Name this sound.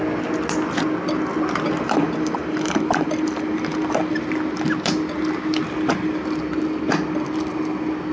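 slime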